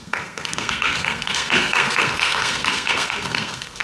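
Brief audience applause in a theatre: many hands clapping, swelling up and then dying away within about three seconds, fainter than the speech around it.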